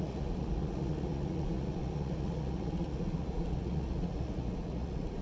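Semi-truck's diesel engine and road noise heard inside the cab while rolling in slow traffic: a steady low drone with a humming tone that eases off near the end.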